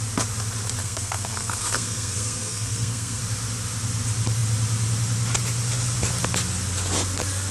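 Honey bees buzzing in a steady low hum around a disturbed stump. Scattered short knocks and rustles come from the stump being turned over.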